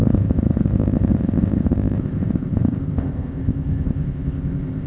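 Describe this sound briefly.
Triumph Scrambler 1200 XC's 1200 cc parallel-twin engine running at low revs as the bike rolls slowly through an underground car park.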